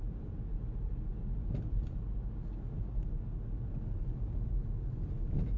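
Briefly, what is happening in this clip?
Car driving along a road, heard from inside the cabin: a steady low rumble of engine and tyre noise, with a few sharp clicks now and then.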